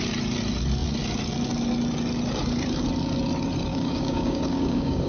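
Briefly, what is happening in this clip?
Towboat's engines running at low speed while it manoeuvres a boat in a side tow.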